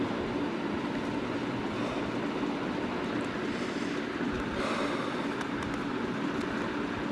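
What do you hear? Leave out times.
Steady background noise with a faint low hum, even throughout; no distinct handling sounds stand out.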